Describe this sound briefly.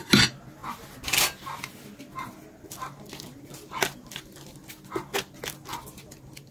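Sautéed luffa sizzling in a pan as it is stirred with a spatula.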